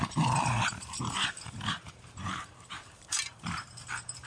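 Wire fox terrier growling in short repeated bursts as it bites and tugs at a shovel, with one sharp click a little over three seconds in.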